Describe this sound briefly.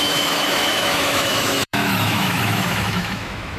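Electric belt sander running on a wooden plank: a loud, steady motor whine over the rasp of the belt.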